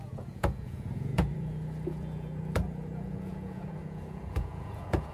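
A heavy cleaver chopping through yellowfin tuna onto a wooden stump chopping block: six sharp knocks at uneven intervals. A low steady engine drone runs under the middle of it.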